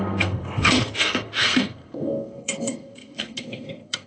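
Steel rear axle of a motorcycle being slid by hand through the swingarm and wheel hub: metal-on-metal clinks and knocks, then a steady scraping rub, with a run of light clicks near the end.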